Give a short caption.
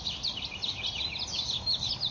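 Many small birds chirping in a dense, busy chorus over a low steady rumble.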